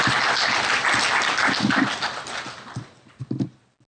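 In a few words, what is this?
applause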